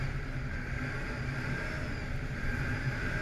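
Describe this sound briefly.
ATV engine running steadily as the quad drives at speed over a snowy trail, its pitch rising and falling a little with the throttle.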